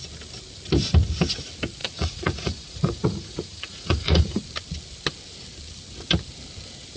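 Irregular light knocks and taps as a drilled mounting plate is handled and test-fitted against the car body's boot panels, with one sharper knock a little past halfway.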